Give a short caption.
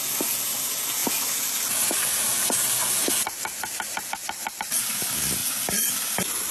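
Steady rush of running water.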